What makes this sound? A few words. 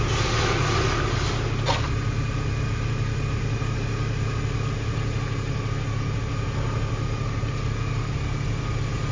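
hum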